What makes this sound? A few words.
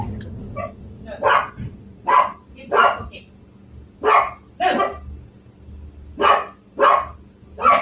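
dog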